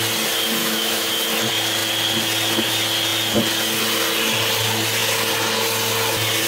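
Festool Rotex sander running steadily, sanding solid teak with 120-grit paper on a soft sponge pad. It is a constant motor hum with a faint high whine.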